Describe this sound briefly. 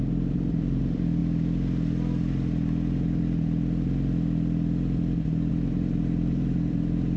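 Suzuki GSX-R's inline-four engine as the motorcycle slows off the track: the revs fall in steps.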